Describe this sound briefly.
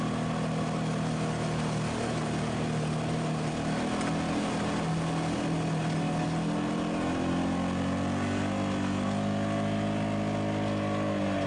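Side-by-side UTV engine running under varying throttle, its pitch rising and falling several times as it speeds up and eases off over rough trail.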